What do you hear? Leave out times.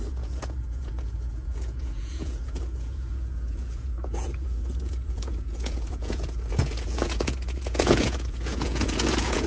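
Fabric window curtain in a camper van being handled, rolled up and tied back.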